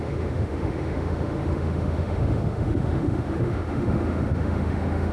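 Car engine idling steadily, a low even hum.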